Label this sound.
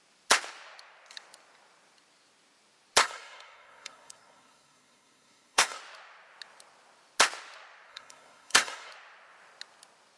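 revolver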